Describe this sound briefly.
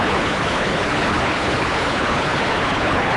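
Loud, steady rushing noise of an RC model plane in flight, heard from its onboard microphone: wind and propeller noise with no distinct engine tone.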